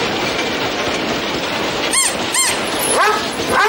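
A Doberman barking in short calls in the second half, the loudest coming near the end, over a steady background hubbub.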